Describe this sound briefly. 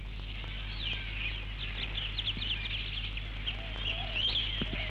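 Birds chirping and twittering: many quick, short chirps and trills in a dense chorus, over a steady low hum.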